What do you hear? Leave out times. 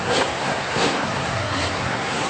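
Steady rushing of river water.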